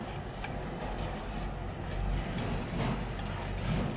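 A steady low rumble, with a knife lightly scraping and tapping on a wooden cutting board as chopped tomato is pushed off into a pot.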